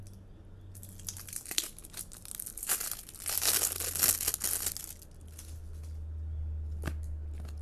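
Clear plastic shrink-wrap being torn and peeled off a plastic tub of slime, crinkling loudest in the middle, followed by a few light clicks near the end.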